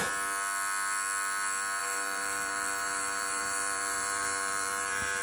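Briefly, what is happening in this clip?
Wahl Bravura cordless clipper with its 5-in-1 blade on the 40 setting, running with a steady buzz as it edges the hair along a dog's ear.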